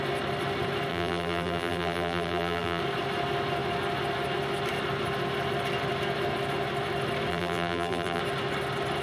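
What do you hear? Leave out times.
Metal lathe running under power with a steady, even hum from its motor and gearing while a single-point tool takes a threading pass on a tube for a tapered pipe thread.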